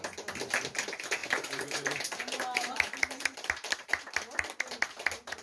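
A small group applauding, with people talking over the clapping; the claps thin out to a few separate ones toward the end.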